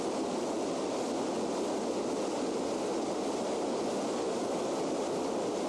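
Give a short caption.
Fast whitewater of a cold mountain river rushing steadily around rocks.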